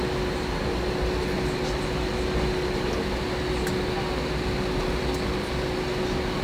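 Steady cabin noise of an airliner taxiing: a low engine rumble and air hiss with a constant hum.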